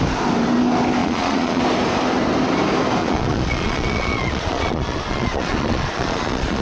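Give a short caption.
Steady seafront wind and surf noise with wind buffeting the microphone.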